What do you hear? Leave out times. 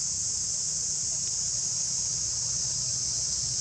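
Steady high-pitched drone of insects in the forest, even and unbroken, over a low steady rumble.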